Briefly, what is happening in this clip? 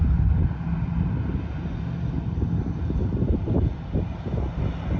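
Diesel cane-train locomotive approaching with a steady low engine drone.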